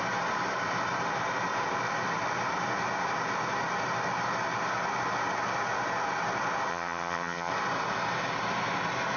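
Handheld gas torch burning steadily with a loud, even rushing hiss as its flame plays on silver in a melting dish.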